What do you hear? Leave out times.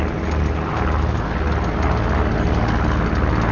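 Two single-engine propeller aircraft flying overhead in formation, their piston engines and propellers making a steady drone.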